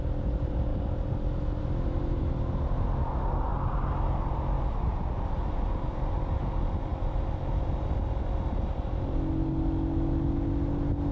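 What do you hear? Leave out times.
Keeway K-Light 125 motorcycle engine running under way as the bike accelerates, with steady wind rush over the microphone.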